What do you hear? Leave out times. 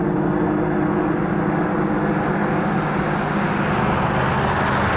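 Helicopter flying low overhead and moving away.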